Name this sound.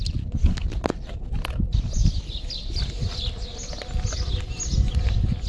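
bird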